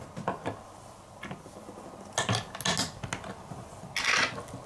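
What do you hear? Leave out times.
Plastic Lego bricks clicking and clattering as pieces are handled and snapped onto a small brick chassis on a wooden tabletop: scattered short clicks and knocks.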